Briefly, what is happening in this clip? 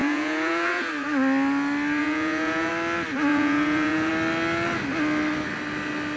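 2003 Honda CBR600RR's inline-four engine accelerating hard through the gears.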